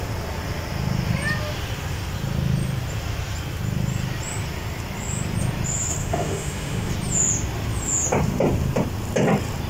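One-month-old kittens purring softly. The low purr swells and fades about every second and a half with their breathing. A few short knocks come near the end.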